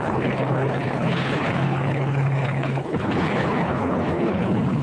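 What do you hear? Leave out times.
Continuous battle noise: a dense rumble of explosions and gunfire.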